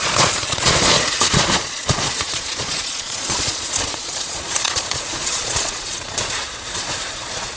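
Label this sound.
bow saw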